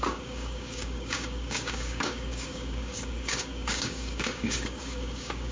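A deck of tarot cards being shuffled in the hands: an irregular run of short, crisp card snaps and flicks, over a steady low hum.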